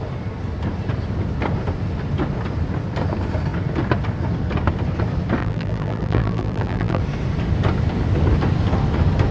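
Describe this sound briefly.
Electroacoustic soundscape built from city field recordings: a low rumble that slowly grows louder.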